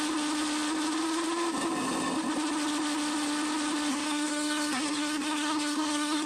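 A homemade Tesla-valve pulse jet engine running with a loud, steady high-pitched buzz from its rapid combustion pulses. The buzz wavers briefly about one and a half seconds in, then holds steady again.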